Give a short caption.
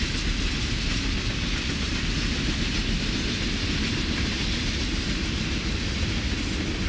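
Freight train of autorack and double-stack container cars rolling past at steady speed: a continuous low rumble of steel wheels on the rails.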